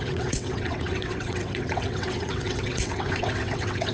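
Two sharp clicks of toenail nippers snipping at a thick fungal toenail, about half a second in and again about three seconds in, over a steady low hum.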